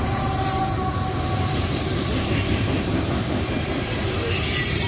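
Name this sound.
freight train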